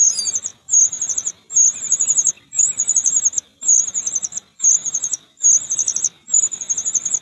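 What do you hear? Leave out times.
Common cuckoo chick begging.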